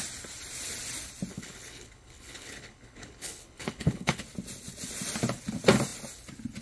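A cat gnawing and tugging at raw fish scraps with bones in them: scattered short clicks and light knocks, mostly in the second half.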